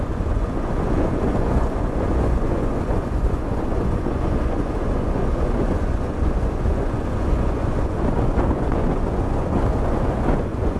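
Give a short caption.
Wind buffeting a GoPro's microphone: a steady, loud rumble with no break.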